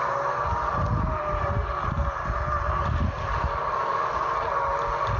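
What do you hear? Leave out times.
Steady motor hum of a small boat out on the water, holding one pitch, with wind buffeting the microphone in irregular low gusts.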